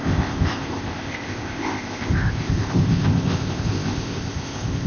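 Suburban electric multiple-unit train running along the track below, with a steady low rumble of wheels on rails that grows louder from about two seconds in.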